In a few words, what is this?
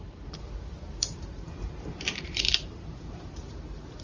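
paper handling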